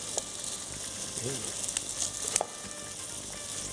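Onion frying in a pot, sizzling steadily, with a few sharp snaps as chunks of raw potato are cracked off against a knife blade, the loudest near the end.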